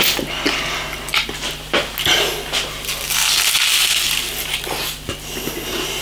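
Biting into and chewing a puff pastry pie lid: small clicks and mouth sounds, with a flaky crunch swelling up about three and a half seconds in.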